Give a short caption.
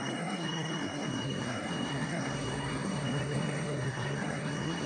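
Steady engine hum and road noise heard from on board a moving bus.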